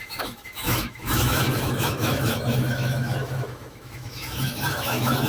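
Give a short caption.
The 1976 Dodge CruiseAir motorhome's engine running just after start-up with a steady low hum.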